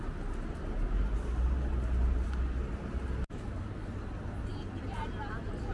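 Outdoor ambience of a busy pedestrian street: a steady murmur of passers-by and city background, with a low rumble that swells about a second in and eases off after about three seconds. The sound cuts out for an instant about halfway through.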